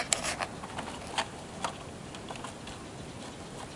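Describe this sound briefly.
Empty cardboard tissue box scraping and knocking on gravel as a cat rolls and paws at it.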